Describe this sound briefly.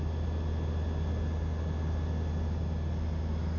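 Single-engine propeller light aircraft's engine and propeller droning steadily in cruise, heard from inside the cockpit, with a strong low hum.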